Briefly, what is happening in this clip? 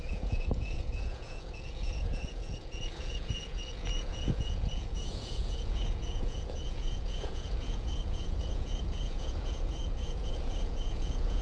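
Bicycle chain set with all its slack taken out, making a rhythmic high chirp as the bike rides along, the pitch creeping slightly higher later on. Heavy wind rumble on the microphone runs underneath.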